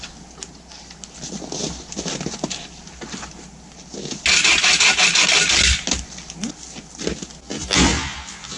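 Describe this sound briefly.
Saw cutting wood by hand in several bouts of quick strokes, with sharp knocks and handling noise between them.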